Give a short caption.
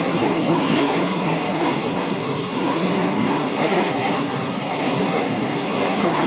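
Freight train hauled by an EF510 electric locomotive passing at speed, its wagon wheels clattering over the rails.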